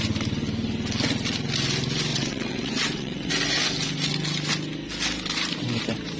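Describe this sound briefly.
A small engine running steadily at an even pitch, with scattered clicks and rattles over it.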